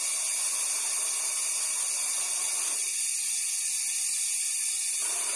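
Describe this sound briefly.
MK5 rock drill running: a loud, steady hiss with no clear beat.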